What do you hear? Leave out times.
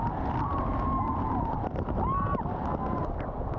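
Steady rumbling noise of a moving vehicle.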